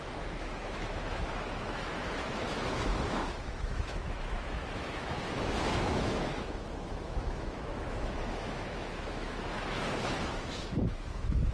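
Wind buffeting the microphone over the wash of sea waves on the shore, swelling a couple of times. A short thump near the end.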